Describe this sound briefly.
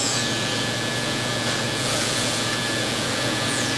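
Steady hum of factory machinery.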